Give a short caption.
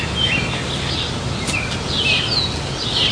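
Many small songbirds chirping and singing.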